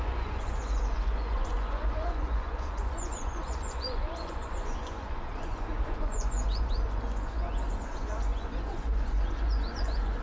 all the mornings of the ... - feb 18 2013 mon
Maribor, Slovenia, 18 February